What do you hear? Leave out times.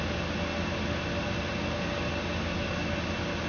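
Steady low hum and hiss of background room noise, with a few constant faint tones.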